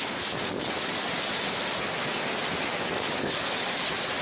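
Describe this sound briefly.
Heavy rain falling steadily, with many close drops striking hard surfaces.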